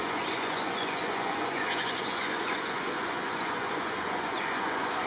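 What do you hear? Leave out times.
Small songbirds chirping and twittering in short scattered calls over a faint outdoor hiss.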